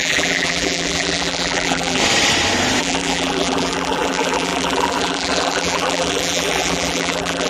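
Steady street traffic noise: an even rumble and hiss with no distinct events.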